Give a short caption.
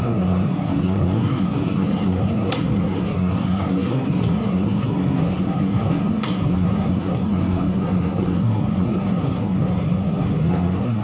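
Sliced onions frying in bubbling oil in a large steel kadhai, with a few scrapes of a long steel ladle, over a steady low machine hum.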